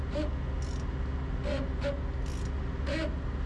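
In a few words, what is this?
ratchet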